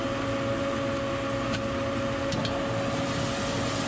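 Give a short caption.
Wok frying: a steady hiss of egg, ham and rice sizzling in a hot wok over a burner with a constant hum, and a few light clicks of the metal spatula against the wok.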